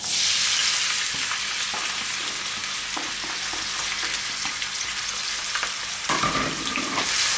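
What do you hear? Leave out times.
Chopped red onion sizzling in hot olive oil in a stainless steel frying pan.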